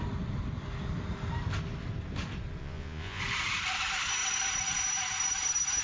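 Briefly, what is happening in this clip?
NS Class 6400 diesel-electric locomotive shunting: its diesel engine runs with a steady low rumble and hum.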